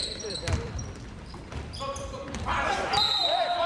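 Indoor basketball game in a reverberant gym: players' and spectators' voices call out over dull thumps of the ball and high squeaks on the court. Near the end a steady high whistle blast sounds, the referee blowing for a call.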